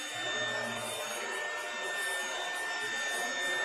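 CNC router spindle cutting a wooden door panel: a steady high whine over the continuous rasp of the cutter in the wood.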